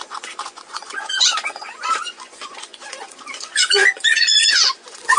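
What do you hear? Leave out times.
A toddler's short, high-pitched squeals and babbling that rise and fall in pitch, several times. Crunchy biscuits are being chewed.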